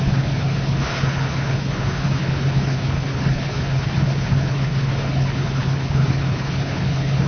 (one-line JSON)
{"date": "2011-04-20 11:14:00", "description": "Listening through a high window at the back of the mill. Radio in the background. Walking Holme", "latitude": "53.56", "longitude": "-1.80", "altitude": "167", "timezone": "Europe/London"}